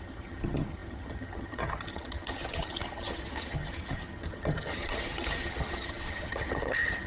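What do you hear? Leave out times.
Cardboard trading-card boxes and foil card packs being handled and opened by hand: irregular taps and knocks of cardboard on the table with rustling and crinkling of the foil packs.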